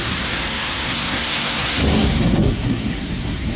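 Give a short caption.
Heavy thunderstorm rain pouring steadily on the street.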